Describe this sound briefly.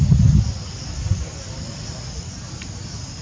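Steady high-pitched drone of insects.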